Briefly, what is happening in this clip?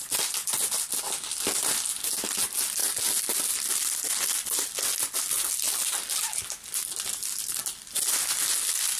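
Plastic poly mailer bag crinkling and rustling in irregular bursts as it is opened and the parcel's contents are pulled out by hand.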